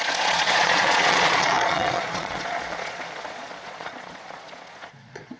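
Omena (Lake Victoria sardines) tipped from a ladle into hot cooking oil in an aluminium pot, the oil sizzling and crackling hard the moment they go in, then slowly dying down.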